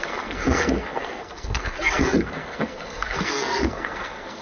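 Wooden rowboat being rowed by hand, the oars working in their rope lashings with a stroke about every second and a half.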